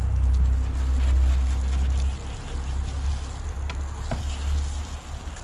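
Garden hose spray nozzle spraying water over a car's body, under a heavy low rumble that eases off about two seconds in. A couple of sharp ticks come near the middle.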